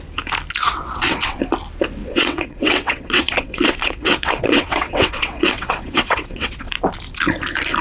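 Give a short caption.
Close-miked eating of roasted chicken and pickled vegetables.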